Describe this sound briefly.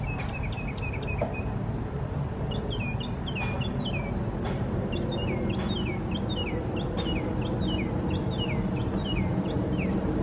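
Birdsong.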